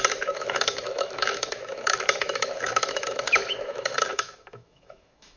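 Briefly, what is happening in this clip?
Hand-cranked metal food mill being turned, its blade scraping and rattling against the perforated plate as berry pulp is pressed through to hold back the seeds.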